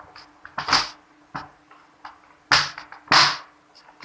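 A reassembled computer keyboard being handled and pressed down: a run of sharp plastic clicks and knocks, the loudest a little past halfway.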